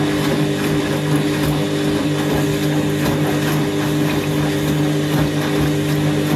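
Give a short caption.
Candy front-loading washing machine during a rinse: the motor hums steadily as the drum turns, with water sloshing against the door glass.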